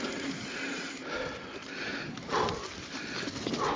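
Mountain bike riding over a dirt singletrack trail: tyre noise and the bike rattling over bumps and roots, with a louder knock about two and a half seconds in and another near the end.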